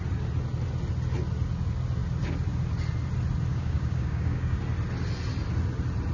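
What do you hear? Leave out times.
Heavy diesel engine of earthmoving machinery running under load.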